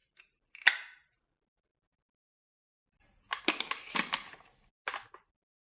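Plastic parts of a Dyson cordless vacuum's cleaner head being refitted: the brush bar's end cap and the bar clicking into place. One sharp click about a second in, a cluster of clicks and rattles a few seconds later, and a last short click near the end.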